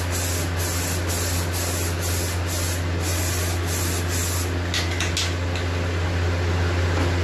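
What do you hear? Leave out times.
Rust-Oleum Peel Coat aerosol can spraying: a hiss in long passes, broken by several short pauses.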